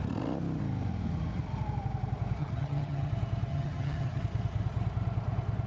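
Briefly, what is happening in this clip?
Harley-Davidson Street Glide Special's 103 cubic inch V-twin idling steadily through Vance & Hines aftermarket mufflers, an even, pulsing low beat.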